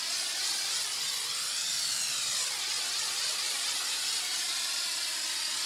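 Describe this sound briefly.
Pressure washer spraying a jet of water onto a car's bodywork.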